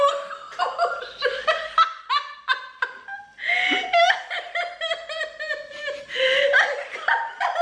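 A woman and a man laughing hard together, in repeated short bursts, with one long drawn-out laughing note about halfway through.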